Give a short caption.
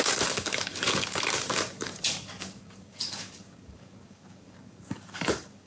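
A 2022 Bowman baseball card pack's foil wrapper crinkling and being torn open.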